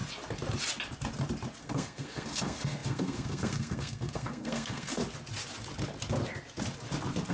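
Border Collie puppies whimpering, with many short scuffling and scratching sounds from small paws on the pen floor.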